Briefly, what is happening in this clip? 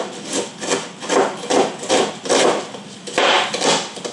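Knife chopping onion and garlic: a few separate cuts.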